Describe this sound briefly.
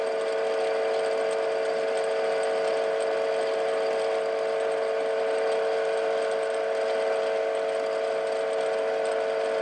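TV16 lathe running steadily, its drive giving a constant whine of a few close pitches while a boring bar cuts inside the bore of a duralumin blank.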